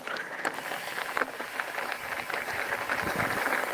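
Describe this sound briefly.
Bicycle tyres rolling over loose gravel: a steady crunching hiss with many small clicks and pops of stones.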